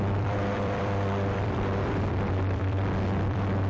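A model airplane's motor and propeller heard from the onboard camera in flight: a loud, steady drone with a few held tones riding on it.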